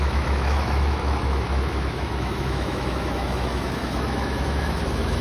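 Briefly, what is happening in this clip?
Diesel tractor engines running as tractors drive past one after another, a red Massey Ferguson among them. The sound is a steady, loud, deep pulsing rumble.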